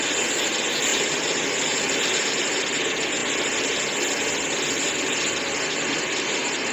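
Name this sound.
noise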